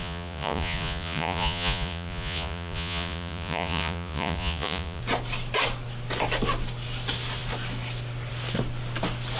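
Knife blade knocking against a plastic cutting board as venison is cut into cubes: a dozen or so sharp, irregularly spaced knocks.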